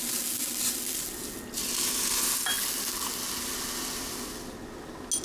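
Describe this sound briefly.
Soaked rice sizzling and crackling as it is stirred and toasted in a hot pan.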